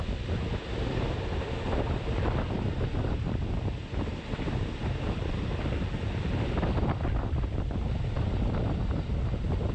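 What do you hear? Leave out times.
Wind buffeting a camera fixed to the carriage window, over the steady running noise of a Rhaetian Railway Bernina line passenger train's wheels on the rails.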